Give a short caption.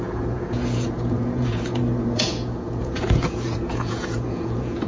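Hands handling a freshly laminated plastic sheet on a glass desktop.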